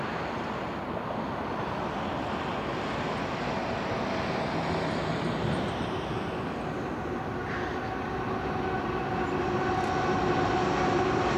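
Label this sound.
freight train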